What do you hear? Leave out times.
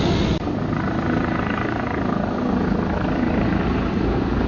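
Single-deck bus drives up and passes close by.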